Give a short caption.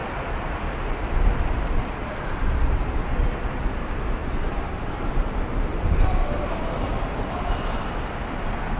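Night city street ambience.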